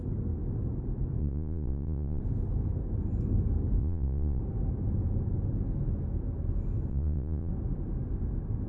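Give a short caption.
Steady low road rumble of a car driving at highway speed, heard from inside the cabin: tyre, engine and wind noise at an even level.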